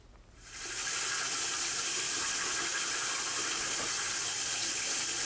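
Bathroom sink tap running steadily, starting about half a second in.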